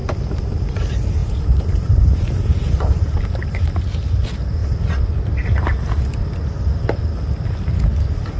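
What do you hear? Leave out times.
A metal ladle lifting tamarind pods from water in an aluminium pot, with a few light clinks of metal against the pot and the bowl, over a steady low rumble.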